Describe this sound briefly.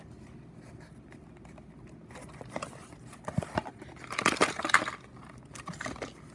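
Hands untying wire twist-ties and handling plastic toy packaging.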